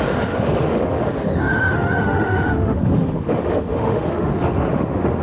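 Expedition Everest steel roller coaster train running fast along its track. Wind rushes over the phone's microphone over the rumble of the train, with long, high, steady squeals, the strongest about one and a half seconds in.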